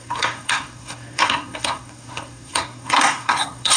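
About a dozen sharp metallic clicks and clinks, irregularly spaced, a few ringing briefly near the end. They come from the camshaft of a 5.3 LS V8 being slid into the engine block, its steel lobes knocking against the cam bearings and block. A faint steady hum sits underneath.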